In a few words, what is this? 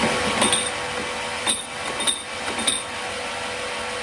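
band sawmill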